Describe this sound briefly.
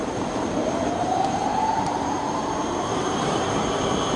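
Electric trams running past on street tracks: steel wheels rumbling on the rails under a motor whine.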